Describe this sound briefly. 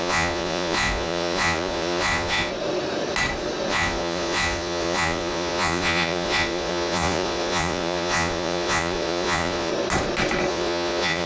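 Blacksmith's hand hammer forging a red-hot steel drawknife blade on an anvil.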